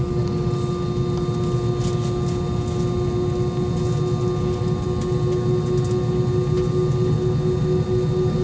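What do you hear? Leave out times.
Airbus A320's IAE V2500 engines at idle thrust, heard inside the cabin while the aircraft taxis: a steady low rumble under a constant whine.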